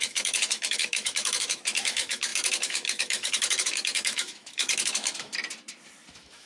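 Rapid ratcheting mechanical clicks, about ten a second, that break off about four and a half seconds in, with a brief second run of clicks just before five seconds.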